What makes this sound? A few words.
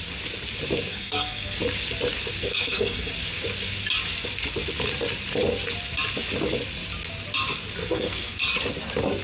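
frying food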